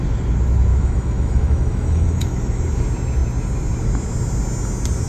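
Steady low outdoor background rumble with a steady high hiss, broken by two faint clicks about two and a half and five seconds in.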